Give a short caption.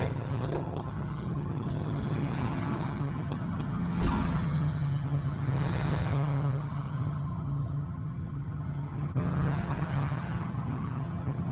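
A string of performance cars driving past one after another. Their engines are revved hard and accelerate away, the pitch rising through the gears and dropping as each car passes. There are a few sharp cracks from the exhausts early on.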